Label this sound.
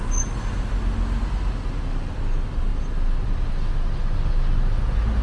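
traffic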